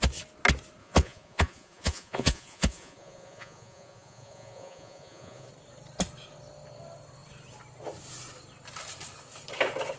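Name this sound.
chopping tool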